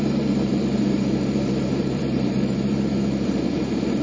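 Lockheed L-188 Electra's Allison turboprop engines running steadily in flight: an even propeller drone made of several fixed low tones, with a thin steady high whine over a rushing noise.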